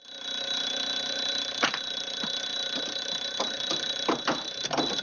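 Twin-bell mechanical alarm clock ringing steadily, then stopping shortly before the end.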